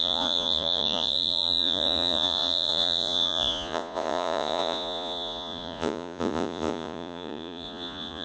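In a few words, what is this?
bangs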